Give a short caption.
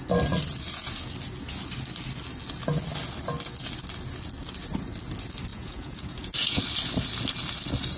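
Melted butter sizzling and bubbling in a steel pan for a béchamel roux, with a few sharp clinks of a utensil or bowl against the pan.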